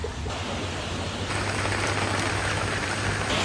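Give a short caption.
Steady outdoor ambient hiss that shifts in level and tone at several abrupt cuts.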